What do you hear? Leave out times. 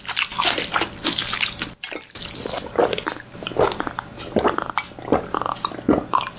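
Close-miked eating of Chapagetti jjajang noodles and green onion kimchi: steady wet chewing and crunching with many small mouth clicks, broken by four longer slurps.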